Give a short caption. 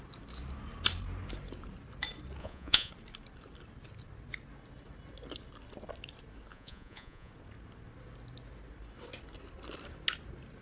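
Close-miked chewing and biting of fufu and okra soup with crab, wet mouth sounds broken by many sharp clicks and crunches.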